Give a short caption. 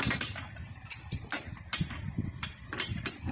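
Steel SPT split-spoon sampler tube being worked open with a pipe wrench among steel drill rods: irregular sharp metallic clicks, knocks and clinks.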